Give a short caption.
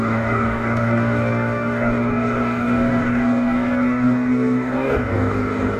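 Onboard sound of a vintage heavyweight production racing motorcycle's engine under power at speed.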